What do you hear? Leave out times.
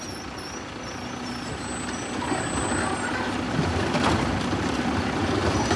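Garbage truck engine working up under load as the Heil Rapid Rail automated arm lifts a trash cart, tips it into the hopper and sets it back down, with knocks and rattles from the cart and arm.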